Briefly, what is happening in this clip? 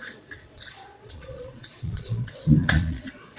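A plastic spoon scraping and clicking in a small plastic cup as a damp, powdery bath-bomb mixture is stirred.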